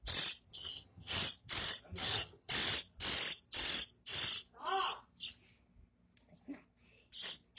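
Baby bird's begging calls: loud, hissy high-pitched chirps about two a second while it is fed a worm by hand. The calls stop for about a second and a half near the end, then start again.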